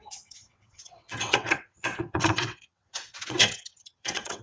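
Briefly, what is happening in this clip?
Steel hand tools and bolts clinking and clanking: irregular runs of sharp metal clicks and knocks as pliers are set on torqued nuts and bolts and worked to break them loose.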